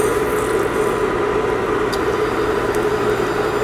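Mustard seeds sizzling in hot oil in a stainless steel pan, the hiss brightening as they go in at the start, with a few faint pops.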